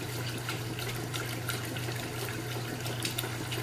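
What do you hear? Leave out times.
Vintage GE Spacemaker portable top-load washing machine (model WWP2050SAXWH) agitating a load of clothes in water: steady sloshing and churning over a steady low hum.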